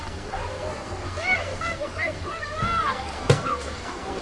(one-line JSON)
{"title": "Porto de Rei, Portugal - Parque Fluvial de Porto de Rei", "date": "2011-07-09 15:00:00", "description": "Parque fluvial de Porto de Rei. Portugal. Mapa Sonoro do Rio Douro River side, Porto de Rei, Portugal. Douro River Sound Map", "latitude": "41.12", "longitude": "-7.91", "altitude": "48", "timezone": "Europe/Lisbon"}